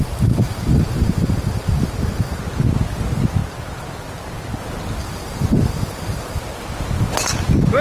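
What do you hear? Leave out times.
Wind buffeting the microphone in uneven gusts.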